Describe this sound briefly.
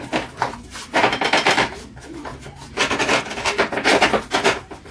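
Bristle paintbrush scrubbing model car body panels in a foamy liquid bath, working off the old red paint. The brushing comes in bursts of quick, scratchy strokes with short pauses between.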